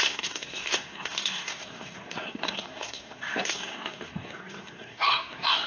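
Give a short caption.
Crisp papad (poppadom) being bitten and crunched close to the microphone, with several loud, sharp crunches and chewing between them.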